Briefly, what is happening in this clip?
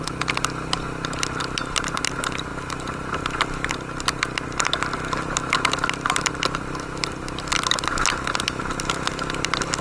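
Raindrops pattering irregularly on the camera and mic over the low running of a Honda Invicta's single-cylinder engine.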